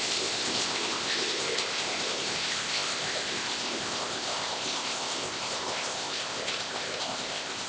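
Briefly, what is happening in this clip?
Heavy rain pouring down steadily, a dense, even hiss of falling water.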